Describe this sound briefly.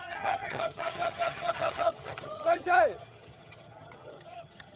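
A spectator yelling encouragement at riders as they pass, in loud high-pitched shouts.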